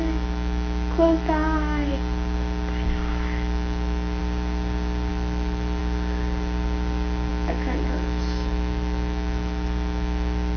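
Steady electrical hum with many overtones. A short falling wail comes about a second in.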